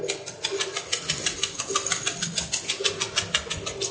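Glass spice jar of ground red paprika being shaken over a pot: faint, rapid, even clicking, about seven a second, that stops near the end.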